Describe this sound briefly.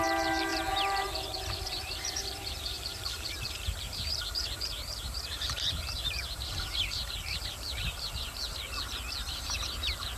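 Birds chirping over a faint low rumble.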